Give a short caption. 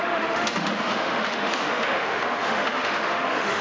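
Ice hockey play on an indoor rink: skate blades scraping the ice under a steady rink noise, with several sharp clacks of sticks and puck.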